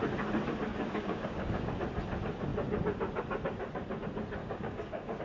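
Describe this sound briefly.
USATC S160 2-8-0 steam locomotives working hard, a fast continuous chuffing of exhaust beats running together, growing somewhat louder as the train approaches.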